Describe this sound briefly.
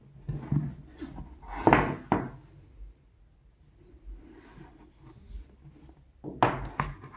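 A hardback and a paperback book being handled and turned over on a wooden table: brushing and handling noises in a few short spells.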